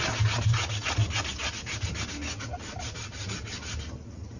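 Strip of sanding cloth pulled rapidly back and forth around the end of a water-pipe stub, a fast even run of scratchy rubbing strokes, several a second, that stops about four seconds in.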